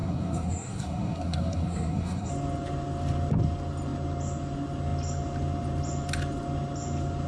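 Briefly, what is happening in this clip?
Fishing from a small aluminium jon boat: a steady low hum runs under everything, with two longer rushing hisses and scattered clicks and knocks of rod, reel and boat.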